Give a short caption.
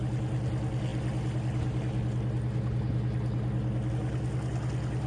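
Tour boat's engine running with a steady drone, with water rushing along the hull.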